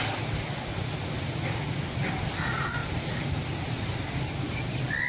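A crow cawing a few times: short calls, faint about two and a half seconds in and loudest near the end.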